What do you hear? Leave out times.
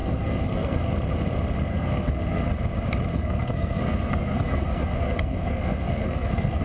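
Harley-Davidson V-twin motorcycle engine running steadily at cruising speed, mixed with steady wind rush over the bike-mounted camera's microphone.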